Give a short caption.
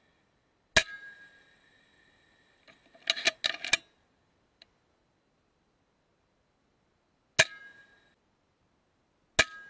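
A .22 FX Impact M3 PCP air rifle firing slugs: seven sharp shots, each with a brief metallic ring.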